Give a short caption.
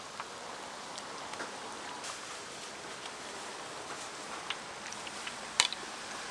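Battered foods deep-frying in hot oil: a steady, rain-like sizzle.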